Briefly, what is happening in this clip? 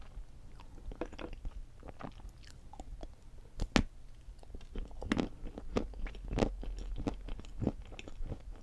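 Close-up chewing and mouth sounds of a person eating soft chocolate-coated marshmallow cream sweets, with irregular small wet clicks and smacks.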